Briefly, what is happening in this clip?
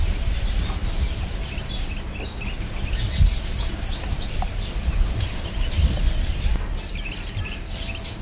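Small birds chirping busily, over a low rumble.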